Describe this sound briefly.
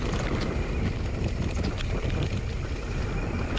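Wind noise on the camera microphone and a mountain bike's tyres rolling over a rocky dirt trail, with frequent small rattles and knocks from the bike over the rough ground.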